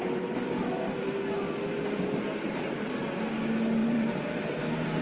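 Seibu 6000 series electric train running, its original VVVF inverter giving off a whine of a few held tones that shift in pitch every second or so over the rumble of the train. This is the inverter sound that is being lost as the series' VVVF equipment is renewed.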